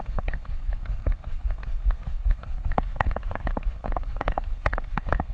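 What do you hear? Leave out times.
A dog walking on a concrete sidewalk with a GoPro strapped to its back: a rapid, uneven run of clicks and knocks from its steps and the camera mount jostling with each stride, over a low rumble of handling noise.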